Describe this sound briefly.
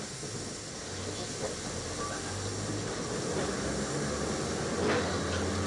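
Eizan Electric Railway train with nose-suspended traction motors, heard from on board pulling away on the Iwakura–Kino section.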